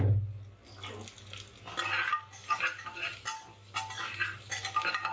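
Steel spatula scraping and clinking against the inside of a pressure cooker while stirring onions frying in oil, busiest in the second half. A dull knock in the first half-second.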